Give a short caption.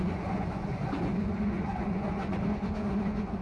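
Keihan 3000-series electric train running, heard from inside the car.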